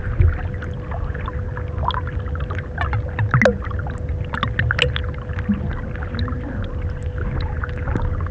water dripping, flowing sound in the coal relic.
Zoom H6 with Aquarian H2a hydrophone.
臺灣